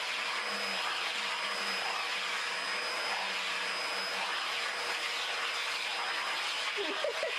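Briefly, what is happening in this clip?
Vacuum cleaner running steadily, its wand nozzle drawn over a cat's fur: an even rushing noise with a thin, steady high whine.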